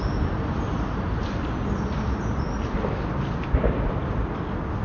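Outdoor ambience: a steady low rumble with faint, brief bird chirps above it, and a single soft knock nearly four seconds in.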